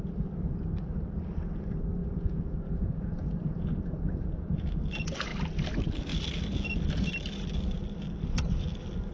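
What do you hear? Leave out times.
Steady low rumble of wind and water around a small drifting fishing boat.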